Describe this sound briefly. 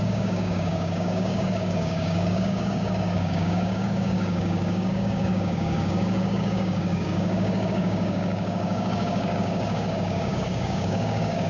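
Supercharged, fuel-injected V8 of a 1957 Chevy pro street car idling unevenly.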